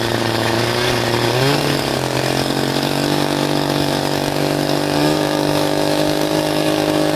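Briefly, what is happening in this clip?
Echo two-stroke chainsaw running at high speed, cutting through a large maple burl.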